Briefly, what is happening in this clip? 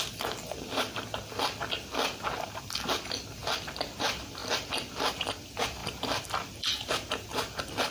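Close-miked eating sounds: a rapid patter of small wet clicks and crackles from fingers mixing rice with chicken curry on a steel plate, along with chewing.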